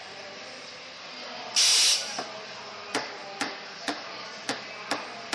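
A short, loud burst of steam hissing from an espresso machine's steam wand about one and a half seconds in, then a run of sharp knocks, about two a second.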